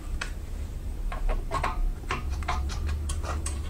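Irregular light clicks and taps of the grinding wheel's metal flange and washer being handled and fitted onto the bench grinder spindle, thickest from about a second in to near the end.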